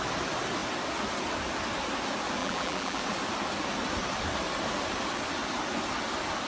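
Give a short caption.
Steady rushing of floodwater, an even unbroken noise.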